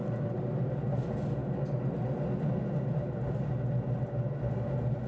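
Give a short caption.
KiHa 40 diesel railcar under way: a steady, loud diesel engine drone mixed with wheel-on-rail running noise.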